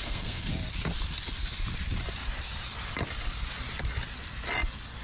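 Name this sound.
mattock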